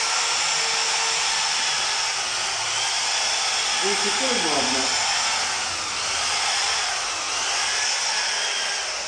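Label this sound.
power tool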